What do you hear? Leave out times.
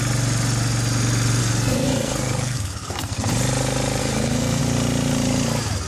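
Arctic Cat 400 4x4 ATV's single-cylinder four-stroke engine running under load as the four-wheeler crawls over fallen branches in four-wheel drive, its note rising and falling with the throttle.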